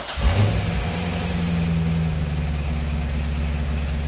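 Chevrolet Corvette C6 Z06's 7.0 L LS7 V8 starting: a brief crank, catching about half a second in with a short flare, then settling into a steady idle. Its exhaust valves are probably held wide open, their fuse pulled.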